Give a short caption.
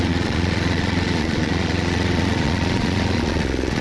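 The Briggs & Stratton engine of a 1960s Montgomery Ward Squire Garden Mark lawn tractor running steadily, its first run after sitting unused for a year.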